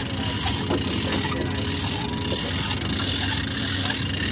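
Steady low hum of an idling engine, with faint voices in the background.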